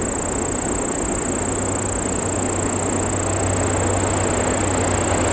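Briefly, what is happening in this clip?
DD51 diesel locomotive approaching with its twin V12 diesel engines running, a low steady hum that slowly grows louder as it nears. A steady high-pitched tone sounds over it.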